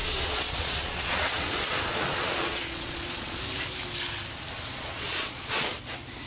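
Garden hose spray nozzle hissing, with water splashing onto a car's body panels and front wheel. The spray cuts off near the end.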